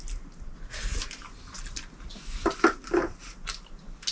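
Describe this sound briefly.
Irregular close crunches and clicks, typical of people eating and biting.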